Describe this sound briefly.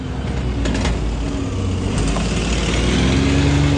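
Alexander Dennis Enviro400 diesel double-decker bus pulling away from the stop and passing close by, its engine rising in pitch as it accelerates.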